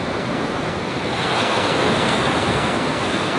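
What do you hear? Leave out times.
Ocean surf breaking and washing up a sandy beach.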